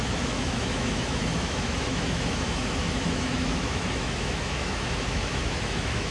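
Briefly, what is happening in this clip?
Interior running noise of a K set double-deck electric train in motion: a steady low rumble of wheels on rail with an even hiss.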